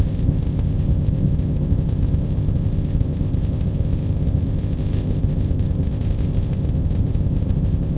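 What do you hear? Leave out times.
Steady cabin noise of a moving car in the rain: a constant low engine and road hum with the hiss of tyres on a wet road.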